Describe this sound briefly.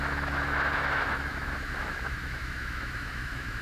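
Honda X4's inline-four engine running at low revs as the motorcycle rolls slowly in city traffic.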